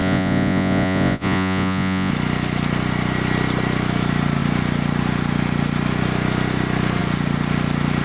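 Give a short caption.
Engine of a large water pump running steadily at constant speed, a low even drone, with three brief sudden dropouts.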